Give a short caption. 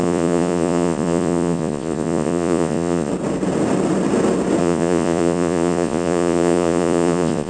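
Car interior noise while driving steadily: the engine hum and tyre rumble of the car, heard from inside the cabin.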